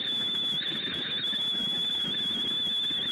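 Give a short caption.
Keikyu New 1000 series train running at speed, heard from the front of the car: a loud, steady rush of wind and running noise. A thin, steady high whistle sits over it throughout.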